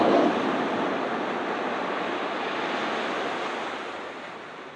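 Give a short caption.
Ocean surf on a beach.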